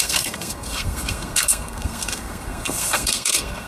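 Scattered short clicks and light clatter of hand tools, cables and plastic pipe being handled on a tiled floor, over a low rumble.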